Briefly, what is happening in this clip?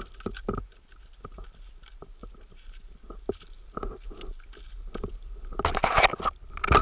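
Handling noise on a handheld camera's microphone: scattered clicks, knocks and rubbing, with several louder rushes of noise.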